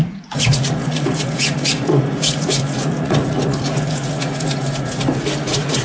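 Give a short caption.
Benchtop parts washer's electric pump running with a steady hum, solvent streaming from its flexible nozzle while a greasy part is turned and rubbed under it, with irregular splashing and clicking.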